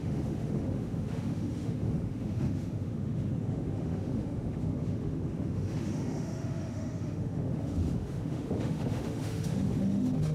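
Stockholm Metro C6 train slowing along a platform, heard from inside the car: a steady rumble of wheels and running gear, a brief high squeal about six seconds in, and clicks and knocks near the end as it nears a stop.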